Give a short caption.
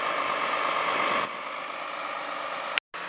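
Crane lorry's diesel engine running steadily while it drives its truck-mounted hydraulic crane.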